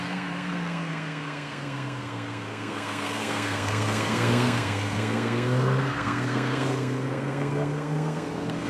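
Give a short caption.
Volvo 480 Turbo's turbocharged four-cylinder engine revving up and down as the car is driven hard through the corners of a wet circuit, its pitch rising and falling.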